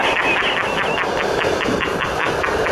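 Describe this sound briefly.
Dog giving high-pitched whining cries.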